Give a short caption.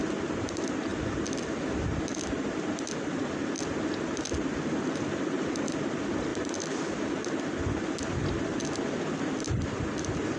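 Raw basmati rice being chewed.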